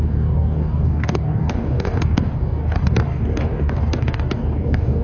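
Steady low rumble of a moving road vehicle, with scattered sharp clicks and rattles at irregular times.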